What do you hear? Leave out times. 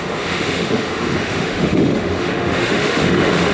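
Kubota DC105X rice combine harvester running while it cuts a rice crop: a steady diesel engine drone mixed with the noise of the working machinery.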